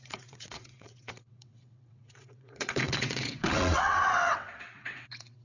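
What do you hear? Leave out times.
Small hard plastic clicks and clinks as plastic cake-decorating tips are handled and set on a stone countertop.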